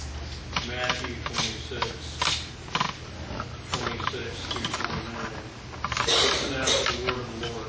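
Scattered small clicks and knocks, more of them close together near the end, with faint murmuring voices and a steady low hum.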